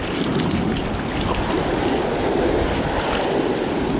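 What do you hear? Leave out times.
Surf breaking and washing up a sandy beach.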